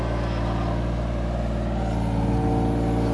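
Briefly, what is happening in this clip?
Kobelco mini excavator's diesel engine running steadily while it digs, heard from the operator's seat.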